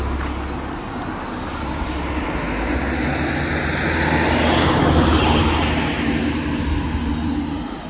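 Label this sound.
traffic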